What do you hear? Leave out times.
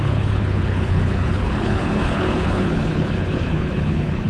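Road traffic of motorbikes and cars passing close by: a steady low rumble of engines and tyres, with single vehicles swelling up and fading as they go past.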